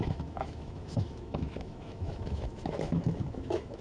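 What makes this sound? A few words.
knocks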